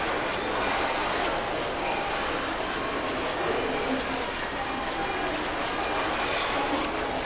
Prisma supermarket, Rovaniemi, Finland - From the counters to the car
Short trip from the counters to the car. Zoom H5 with default X/Y module inside the shopping cart.
Lappi, Manner-Suomi, Suomi, 19 June 2020, ~12:00